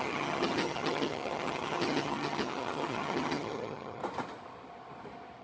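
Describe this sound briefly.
Japanese level-crossing warning sounder ringing in an even, repeating pattern: the older standard crossing tone of the Chichibu Railway.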